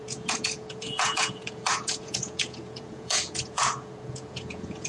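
Typing on a computer keyboard: irregular runs of key clicks, several a second, with a few harder keystrokes among them, over a faint steady hum.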